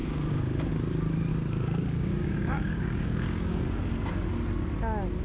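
Small utility truck's engine running, heard from its open cargo bed, a low rumble that strengthens a second or two in, with brief bits of voices.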